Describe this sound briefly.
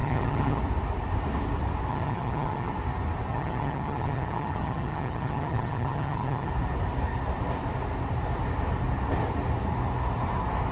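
Running sound inside a Tokyo Metro 05 series electric train carriage moving at speed: a steady rumble of wheels on rails.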